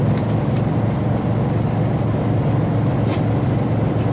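Scania L94UB bus's nine-litre six-cylinder diesel engine idling steadily while the bus stands still, heard from inside the passenger saloon. There is a faint click about three seconds in.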